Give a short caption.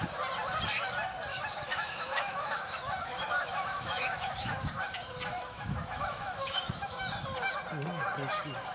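A large flock of tundra swans and Canada geese calling without a break, a dense chorus of many overlapping honking calls, with short, higher calls of smaller birds scattered on top.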